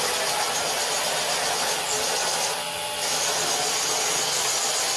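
Small FTC competition robot's electric drive motors and wheels whirring steadily as it drives across the field tiles.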